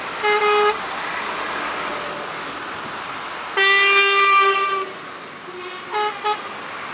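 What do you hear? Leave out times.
A convoy of trucks passing on a wet motorway, tyre and engine noise swelling and fading, while truck horns sound.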